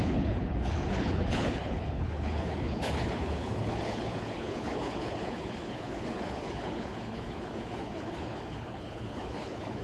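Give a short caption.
An R160 subway train pulls into an underground station. It runs in with a loud rumble and wheel clatter over the rail joints, settling into a steadier, quieter rolling rumble as it slows.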